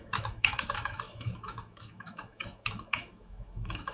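Computer keyboard being typed on: an irregular run of short key clicks, several a second.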